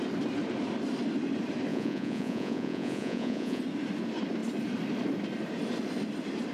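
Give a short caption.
Freight train cars rolling past at close range: a loud, steady rumble with faint scattered clicks from the wheels.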